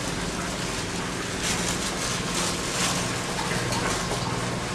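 Street food market ambience: a steady hum and background noise, with a few brief clicks or clatters near the middle.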